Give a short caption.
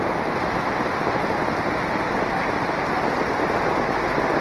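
Heavy rain falling steadily on the street: an even, unbroken hiss.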